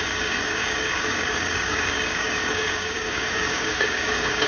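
KitchenAid tilt-head stand mixer running steadily at low speed, its motor humming with a faint whine as the paddle beats butter and sugar into a paste.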